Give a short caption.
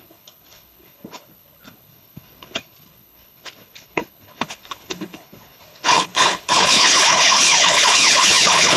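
Electric hand drill boring into a metal part clamped in a bench vise.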